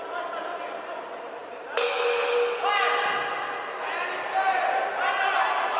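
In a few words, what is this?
bell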